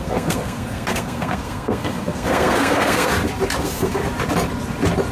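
A plastic battery case being handled and fitted over a 12-volt battery: scattered clicks and knocks of plastic, with a scraping rustle about two and a half seconds in.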